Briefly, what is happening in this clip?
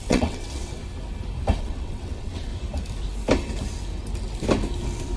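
LHB high-capacity parcel vans rolling past.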